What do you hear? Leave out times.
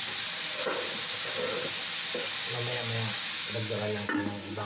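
Squash, onion and tomato sizzling in a frying pan, with a few light knocks.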